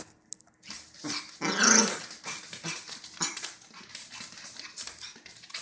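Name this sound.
dog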